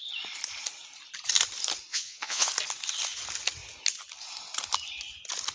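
Footsteps crunching through dry leaf litter and twigs: irregular crackling with soft dull thuds underfoot.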